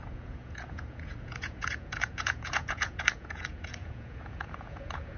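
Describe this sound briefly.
Plastic dog puzzle toy clicking and clacking as a Bichon Frise noses at its sliding pieces and lids to get at the treats.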